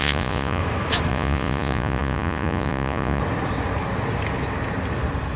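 Steady low rumble of outdoor city ambience, with two brief faint high ticks in the first second or so.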